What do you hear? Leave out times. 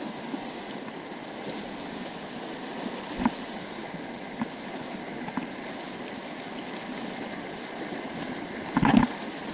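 Steady rush of a shallow, rocky mountain stream running over stones. A few short knocks stand out.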